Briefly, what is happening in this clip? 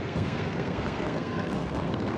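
Fireworks display: a dense, continuous barrage of aerial shells bursting, with booms and crackling.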